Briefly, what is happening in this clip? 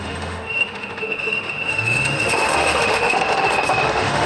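A military-style off-road jeep drives past on a paved street.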